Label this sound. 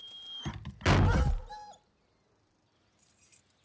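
cardboard box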